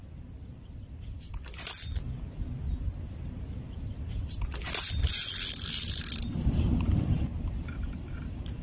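Outdoor ambience with a steady low wind rumble on the microphone, broken by a few short bursts of rustling: one about one and a half seconds in, the loudest around the middle, and a cluster near the end.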